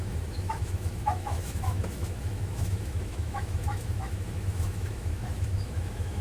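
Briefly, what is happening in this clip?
A raw whole chicken being stuffed and handled in a plastic tub, with a few sharp clicks and knocks.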